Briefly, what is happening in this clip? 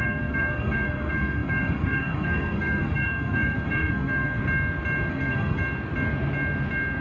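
Freight cars of a mixed freight train rolling past: a steady rumble of wheels on rail, with faint steady high-pitched tones held over it.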